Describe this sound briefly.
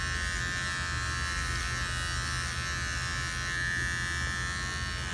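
Electric beard trimmer running with a steady buzz as it shaves the hair off a person's head.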